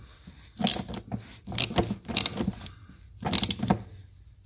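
A ratchet wrench clicking in short bursts, about five or six strokes, as the aluminium oil filter housing cap is tightened down toward its 25 Nm torque spec.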